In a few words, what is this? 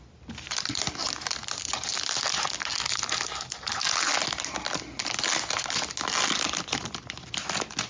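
card pack wrapper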